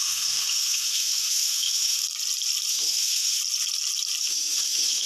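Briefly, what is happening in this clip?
Garlic, green chillies and sliced onion sizzling in hot oil in an aluminium pot: the baghar stage of aloo palak. A wooden spoon scrapes and knocks against the pot as it stirs, giving scattered clicks over the steady sizzle.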